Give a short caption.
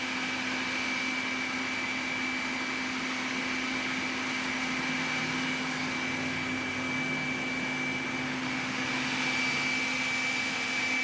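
Leaf blower switched on and running steadily, a high whine over a rushing blast of air, as it blows out popcorn fed in from a bucket above.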